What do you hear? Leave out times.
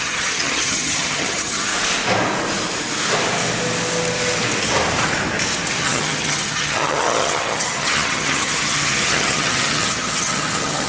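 Steady hissing factory-hall noise.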